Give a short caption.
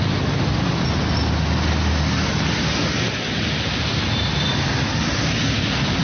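Road traffic in heavy rain: motor vehicle engines running close by over a steady hiss of rain.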